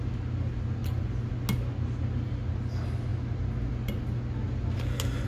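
A whip-finish tool and thread being worked at the head of a fly in the vise, giving a few small, sharp clicks over a steady low hum.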